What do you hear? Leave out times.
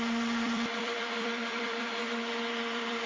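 Electric palm sander running on a medium-grit pad, smoothing cured epoxy filler over gelcoat cracks on a fiberglass canoe hull. It gives a steady pitched motor tone over an even sanding hiss.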